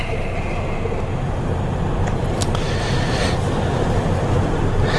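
Steady rumbling background noise with no words, and a couple of faint clicks about halfway through.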